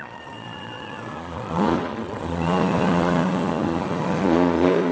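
Monster truck engine revving: the pitch rises sharply about two seconds in, holds at high revs, then wavers up and down near the end.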